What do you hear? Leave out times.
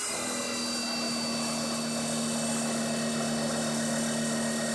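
Homemade concrete-frame CNC milling machine cutting an aluminium bar with an end mill: a loud, steady machining noise with a spindle whine.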